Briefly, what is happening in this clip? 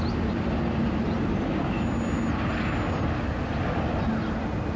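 A distant jet airliner's engines running as it moves along the runway: a steady rumble with a faint low hum.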